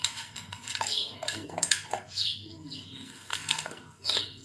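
Dog crunching dry kibble from a metal bowl: an irregular run of crisp crunches and clicks as it chews.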